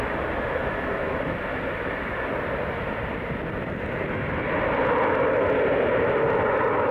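Tupolev Tu-154M's three Soloviev D-30KU-154 turbofans at takeoff power as the jet lifts off and climbs away: steady jet engine noise with deep rumble, growing louder about four and a half seconds in.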